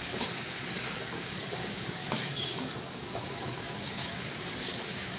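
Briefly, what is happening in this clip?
Wooden spatula stirring and scraping a carrot-and-beans stir-fry around a kadai, with short scrapes and clicks against the pan over a steady low sizzle.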